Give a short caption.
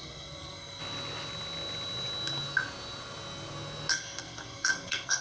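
Utensils and glass containers clinking and tapping as they are handled: a few scattered clinks.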